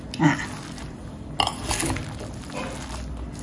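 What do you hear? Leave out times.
Metal spoon stirring and mashing a sticky minced lotus-root and plant-based-meat mixture in a stainless-steel bowl, with scattered clinks of the spoon against the bowl.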